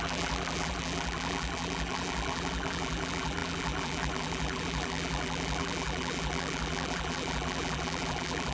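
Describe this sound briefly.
CAPRICEP acoustic test signal played from a loudspeaker: a steady, dense hiss-like noise with a fast repeating pattern. It is the excitation for measuring the microphone's impulse and frequency response with a sound shield.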